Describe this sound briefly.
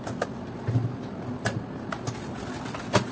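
Irregular sharp plastic clicks and taps as the white plastic housing of a Kenwood hand mixer is handled and its top shell pressed onto the body.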